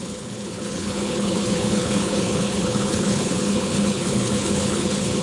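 Catfish sausages sizzling on a hot griddle plate, a steady fine hiss over a low, even hum; it gets a little louder about half a second in.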